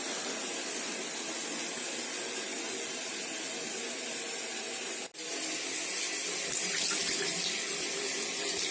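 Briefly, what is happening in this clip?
Tap water running into a sink.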